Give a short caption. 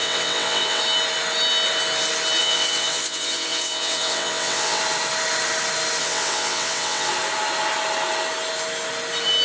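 CNC router spindle running with its bit cutting into a foam block, a steady hissing cutting noise with a high whine through it.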